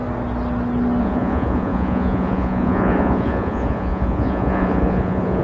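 Steady low mechanical hum made of several held tones over a low rumble, shifting slightly in pitch about halfway through.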